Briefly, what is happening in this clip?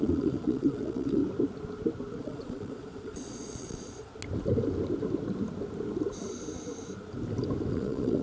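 Scuba diver breathing through a regulator underwater, breath after breath.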